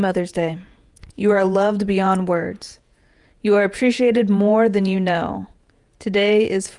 Speech > Solo speech
Mother's Day Whisper – Soft and Gentle ASMR
A soft, whisper-style Mother's Day voice-over, perfect for ASMR videos, calming projects, or gentle heartfelt moments. Script: (soft whisper) "Happy Mother’s Day... You are loved beyond words... You are appreciated more than you know... Today is for you. Thank you for everything."
GentleMessage, MothersDay, WhisperVoice, ASMR, VoiceOver, RelaxingVoice